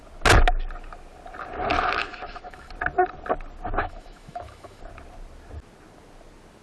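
Band-powered wooden speargun fired underwater: one sharp, loud crack about half a second in. It is followed by a noisy swell of water commotion as the speared fish struggles, then a string of knocks and clicks from the gun and shaft, which die away after about four seconds.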